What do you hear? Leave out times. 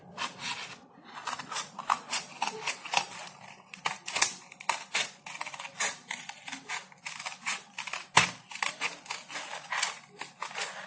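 Scissors snipping through a folded sheet of paper: many short cuts in an irregular run as the blades work along curved lines.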